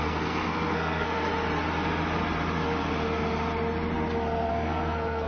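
Ashok Leyland six-cylinder diesel engine of a 150 hp home-built tractor running at a steady pace under load, pulling a cultivator through the soil.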